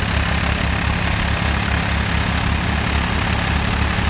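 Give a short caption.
David Brown tractor engine running steadily under load while working the soil.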